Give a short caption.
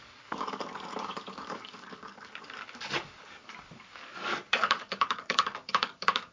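Kitchen handling sounds: scattered knocks and clicks of a metal kettle, a wooden mug and a portable gas camping stove being handled.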